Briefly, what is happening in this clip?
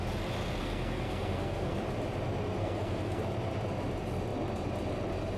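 Interior sound of a Scania K230UB rear-engined double-decker bus cruising, heard from the upper deck: a steady drone of engine and drivetrain with road noise, a faint whine that drifts a little in pitch, and light cabin rattles.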